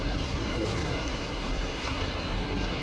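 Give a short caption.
R160 subway car running at speed through a tunnel.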